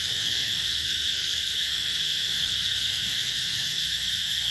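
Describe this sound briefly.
A chorus of cicadas singing: a dense, steady, high-pitched drone that holds unbroken.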